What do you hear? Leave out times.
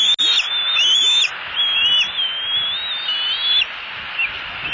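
Bald eagles calling.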